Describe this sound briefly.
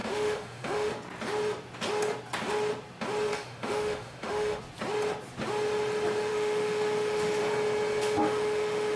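HP LaserJet Pro MFP 3101fdw laser printer starting up after power-on.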